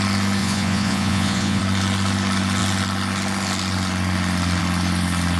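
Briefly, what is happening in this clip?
Fiat 120C crawler tractor's inline six-cylinder diesel engine running steadily under load while pulling a plough through the soil.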